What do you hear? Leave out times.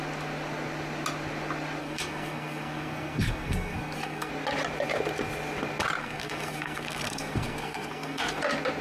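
Hands working a plastic infrared beam sensor.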